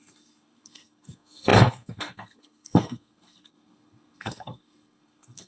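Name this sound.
electric motor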